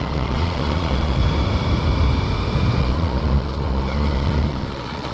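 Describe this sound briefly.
A two-wheeler's engine running on the move, its pitch rising and falling as the throttle changes.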